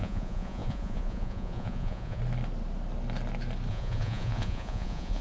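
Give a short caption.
High-voltage electrical arc on a power substation's high-tension equipment.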